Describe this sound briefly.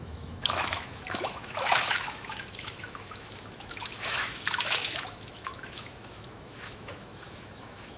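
Water pouring and trickling.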